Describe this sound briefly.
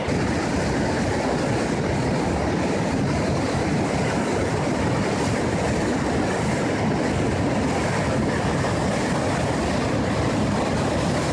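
Loud, steady rush of the Una River's whitewater rapids, running high and fast after rain.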